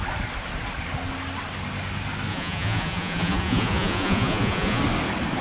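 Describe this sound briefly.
A steady background hiss.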